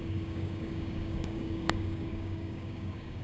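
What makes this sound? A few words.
jet engine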